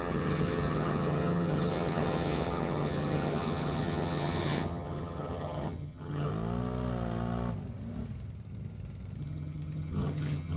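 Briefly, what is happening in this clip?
ATV engines revving hard through deep mud.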